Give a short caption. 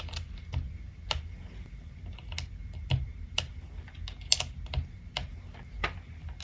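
Mechanical keyboard (Womier K87) clacking.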